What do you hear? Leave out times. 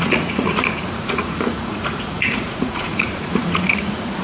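Close-up chewing of bread dipped in tomato soup: a string of faint, irregular mouth clicks and smacks.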